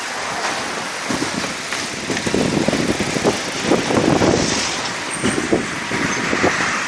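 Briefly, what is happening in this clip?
Wind buffeting the microphone of a moving bicycle, over a steady rush of tyres and air.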